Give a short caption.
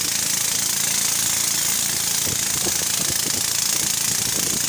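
Small boat engine running steadily at speed, pushing a wooden river boat upstream, with a constant hiss of rushing water and wind over it.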